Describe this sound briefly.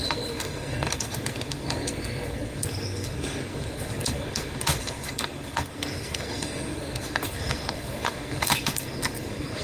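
Sharp clicks and taps at irregular intervals from the small plastic and metal parts of an opened ASUS C202S laptop being handled and worked with a screwdriver.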